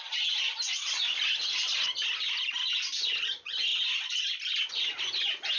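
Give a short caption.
A flock of budgerigars chattering, warbling and squawking, dense and unbroken, with short sharp clicks and wing flaps now and then.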